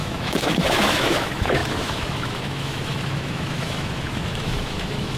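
A snake thrown into a pond splashes into the water about half a second in, with a short flurry of splashing, then a smaller splash.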